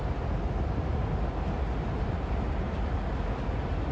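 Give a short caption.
Large ocean-going cargo ship under way, its engine and propeller giving a low, steady rumble as it passes close by.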